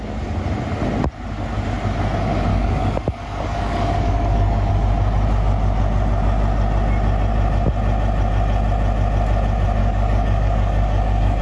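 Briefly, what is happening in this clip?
GWR Class 43 HST diesel power car coming alongside the platform and running past with its coaches.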